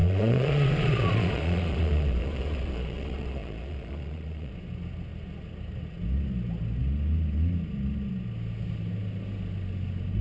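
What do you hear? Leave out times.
Off-road truck's engine running under a steady low rumble, revving up and easing off several times as it drives a muddy trail.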